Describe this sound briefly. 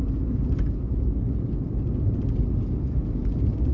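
Steady low rumble of a vehicle travelling along a road: engine, tyre and wind noise, with a few brief knocks and clicks over it.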